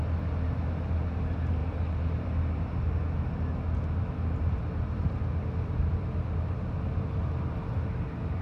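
Steady low rumble and hum of a moored ro-ro train ferry's machinery running at its berth, with a constant hiss over it.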